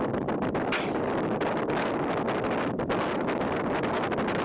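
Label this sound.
rifle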